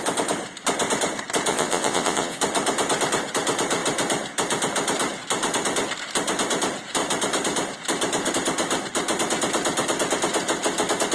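Machine-gun fire in long rapid bursts with brief pauses between them, the rounds striking the water around a burning boat.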